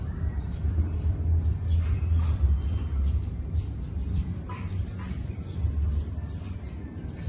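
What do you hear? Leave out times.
Small birds chirping in many short, high calls scattered throughout, over a steady low rumble.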